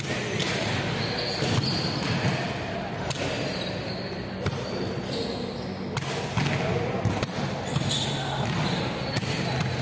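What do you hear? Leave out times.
Volleyball game on a wooden sports-hall floor.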